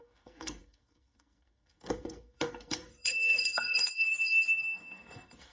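Dana 44 differential carrier being lifted out of its housing by hand: metal clunks, then a sharp clank and a bright metallic ringing that lasts about two and a half seconds. That it comes out by hand at all shows too little carrier bearing preload.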